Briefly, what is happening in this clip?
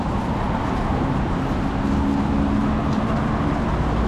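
City street traffic: vehicles passing.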